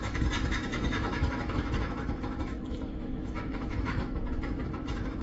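A coin scraping the coating off a lottery scratch-off ticket on a tabletop: a faint, continuous run of rapid, light scratching strokes.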